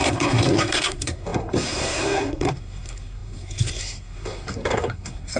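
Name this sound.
sewing machine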